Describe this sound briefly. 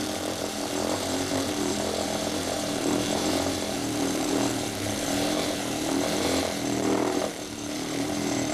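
Small benchtop lathe cutting a metal bar, the tool peeling off chips with a continuous scraping hiss over the running spindle, with voices in the background.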